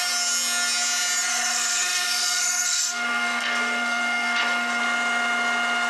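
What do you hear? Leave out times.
Jointer running as a maple board is pushed across its cutterhead for face jointing: a steady motor whine over the hiss of the knives cutting, played at double speed.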